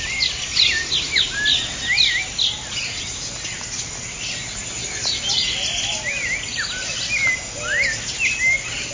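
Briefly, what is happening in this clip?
Tropical forest birds calling: many short, sharp rising chirps and whistled notes from several birds, with a few lower rising-and-falling whistles now and then, over a steady high hiss.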